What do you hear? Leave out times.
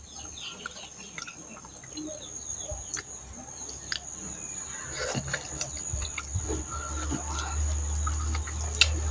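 Close mouth sounds of eating: chewing, sucking and lip-smacking as meat is gnawed off a beef shin bone held in the hands, with many small sharp clicks.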